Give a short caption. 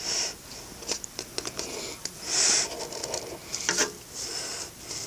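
Crayola Super Tips felt-tip marker scratching across paper in a series of short strokes, with a few small clicks and taps in between.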